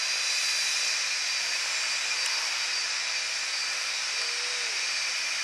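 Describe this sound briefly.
Twin Pratt & Whitney Canada JT15D turbofans of a Cessna Citation II business jet running at taxi power: a steady high-pitched whine over a hiss.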